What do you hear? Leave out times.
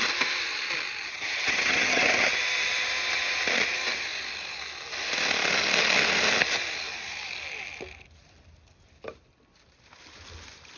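Small handheld chainsaw cutting through thin dry branches in two runs.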